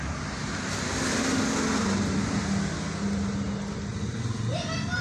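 A motor vehicle going by, its noise swelling to a peak about one and a half seconds in and then fading, with a steady low engine hum underneath.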